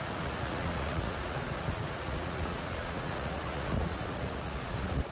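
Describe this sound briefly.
Steady rush of whitewater from a standing river wave, fast water pouring over a ledge and breaking into foam.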